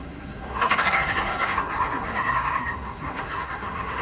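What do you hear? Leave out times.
Electric motor and gearbox of an RC Unimog crawler truck whining as it crawls, the pitch wavering up and down with the throttle.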